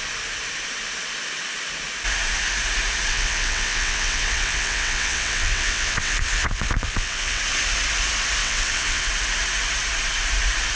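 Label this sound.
waterfall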